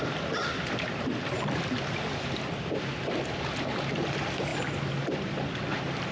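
Water splashing and knocking as a bass is scooped up in a landing net beside the boat, over a steady low hum. A crow caws a few times near the start.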